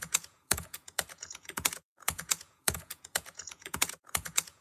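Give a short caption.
Small chasing punch being tapped rapidly with a hammer against an embossed gold pendant piece set in pitch.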